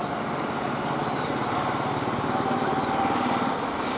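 An engine running steadily, its low pulsing a little louder in the middle, with short high chirps now and then above it.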